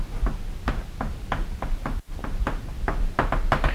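Chalk writing on a blackboard: a quick, irregular run of faint taps and short scrapes as words are written out.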